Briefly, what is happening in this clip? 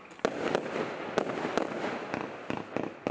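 Celtic Fireworks 'Stallion' fanned multi-shot firework cake firing.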